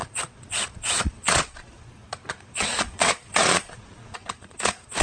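Irregular sharp clicks and knocks of hand tools and parts as a motorcycle's dash is fastened to its bracket, with the loudest knock near the end.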